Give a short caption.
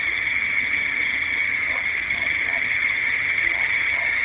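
Cicada chorus: a steady, unbroken high-pitched drone, with a few faint short calls from other animals beneath it.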